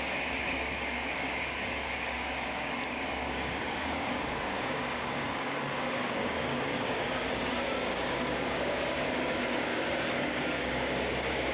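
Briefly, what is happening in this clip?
KiHa 47-based etSETOra diesel railcar pulling away from a station platform.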